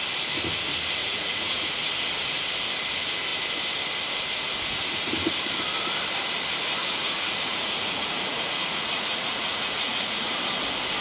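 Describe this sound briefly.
Steady, high, hiss-like drone of a summer cicada chorus, with a thin constant whine running through it.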